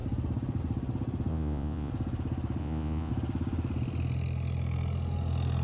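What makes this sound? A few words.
tractor engine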